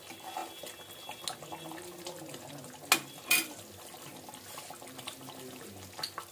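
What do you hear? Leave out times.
Chicken korma gravy bubbling gently in a metal kadhai as a slotted spoon stirs through it.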